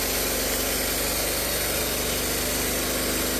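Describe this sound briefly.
Gasoline-engined portable band sawmill running steadily, its band blade sawing lengthwise through a tulip poplar log as the head travels along it.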